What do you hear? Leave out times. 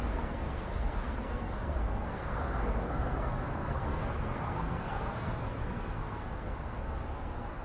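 Street ambience of steady road traffic on a city boulevard, a continuous low rumble of passing cars.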